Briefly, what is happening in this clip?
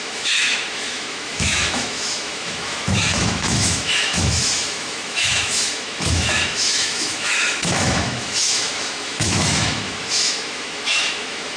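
Barefoot dancers' feet and bodies landing and pushing off the stage floor. Irregular heavy thuds.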